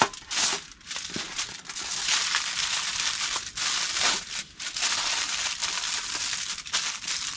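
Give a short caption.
Irregular crinkling and rustling, as of material being handled, broken by several sudden short gaps.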